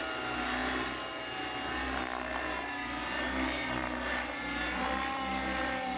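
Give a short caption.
Miniature Aircraft Stratus RC helicopter flying 3D aerobatics, its power unit and rotor whine rising and falling in pitch as it manoeuvres.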